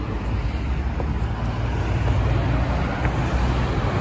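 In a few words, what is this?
ambient rumble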